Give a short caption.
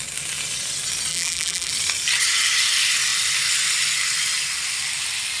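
Butter sizzling in a nonstick frying pan.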